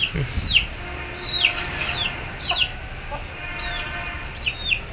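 Chicks peeping: repeated short, high notes, each falling in pitch, several a second. A fainter, steadier lower call from a hen runs through the middle.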